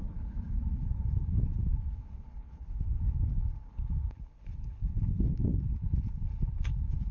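A pony walking on a lunge circle on grass, its hoofbeats soft and irregular, under a continuous loud low rumble.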